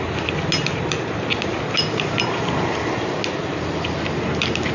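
Steel spoon stirring a thick paste of ketchup and spice powders in a small glass bowl, clinking and scraping against the glass at irregular intervals, some clinks briefly ringing.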